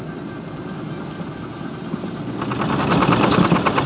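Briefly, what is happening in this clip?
2002 Chevrolet Silverado 2500HD driving on packed snow, heard inside the cab.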